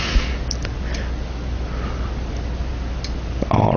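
A few faint computer mouse clicks, about three, spread over a quiet stretch while a window is dragged into place on screen.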